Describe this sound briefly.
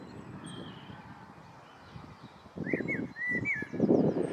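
Common blackbird singing.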